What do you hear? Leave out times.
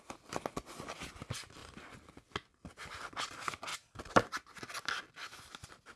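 Plastic-wrapped craft die packages being handled and shuffled on a table: irregular crinkling, scraping and clicking.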